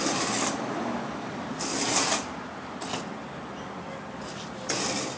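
A straightedge being dragged across bedding sand, screeding it level for brick paving: scraping strokes, the clearest at the start, about one and a half seconds in, and near the end.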